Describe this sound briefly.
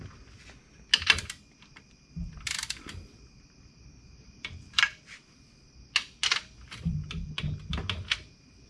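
Ratchet clicks of a torque wrench tightening the crankcase nuts of a VW Type 1 engine case to 15 foot-pounds. The clicks come in irregular short runs, mixed with a few dull knocks of metal parts being handled.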